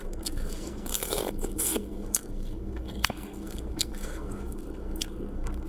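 Close-up crackling of cooked crayfish shells being cracked and peeled by hand and bitten: a series of irregular sharp cracks and clicks.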